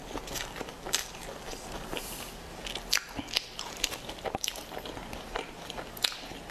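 Close-miked chewing and mouth sounds of someone eating a bread bun with a crumbly crust, with many small clicks and crackles scattered through.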